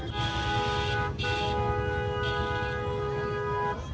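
Vehicle horn honking twice with two tones together: a blast of about a second, then a longer held blast of some two and a half seconds that cuts off abruptly near the end.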